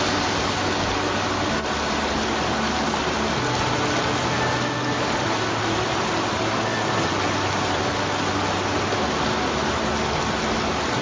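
Rushing water of a shallow rocky mountain trout stream, a steady hiss running over riffles.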